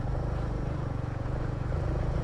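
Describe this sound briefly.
Motorcycle engine running steadily at a low, even speed while riding, its regular firing pulses heard throughout.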